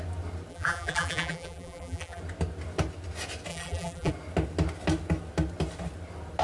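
Flour being tipped from a bowl into a plastic blender jug, with irregular light clicks and taps of the bowl and spoon against the jug.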